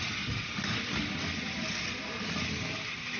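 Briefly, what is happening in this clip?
Small electric motors of remote-controlled HEXBUG BattleBots toy robots, Bite Force and Blacksmith, whirring as they drive around a plastic arena. Repeated sharp plastic clicks and knocks come at irregular intervals as the robots collide.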